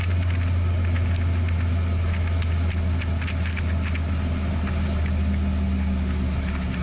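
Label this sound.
car engine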